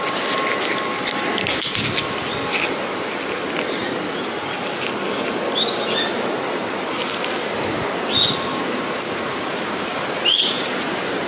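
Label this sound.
folding knife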